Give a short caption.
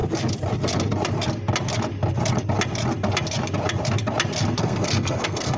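Machinery running steadily with a low hum, overlaid by rapid, irregular clicking and rattling.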